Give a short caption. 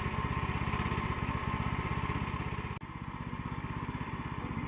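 Woodland Mills HM122 portable bandsaw mill's gasoline engine running steadily.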